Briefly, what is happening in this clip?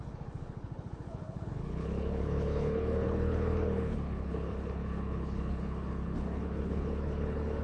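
Vespa GTS 300 scooter's single-cylinder four-stroke engine idling while stopped.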